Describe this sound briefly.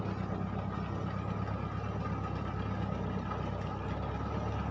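Heavy diesel engine running steadily at close range, an even low engine note that holds without change.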